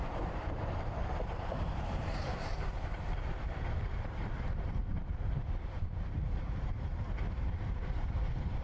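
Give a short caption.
Steady wind rumbling on the microphone outdoors, a low, even noise with no speech.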